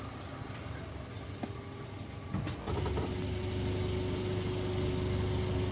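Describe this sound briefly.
A car's engine running as it rolls slowly over objects.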